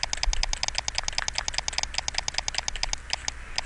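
Stylus pen tip of a graphics tablet clicking rapidly against the tablet surface during quick short brush strokes, about ten small clicks a second.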